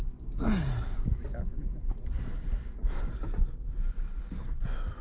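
Wind buffeting the microphone, with a person's strained groan falling in pitch about a second in and further indistinct voices.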